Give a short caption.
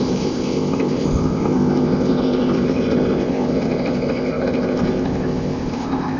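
1/8-scale RC crawler's brushed motor (a Holmes Hobbies Trailmaster 550) and geared drivetrain whining as the truck crawls through mud.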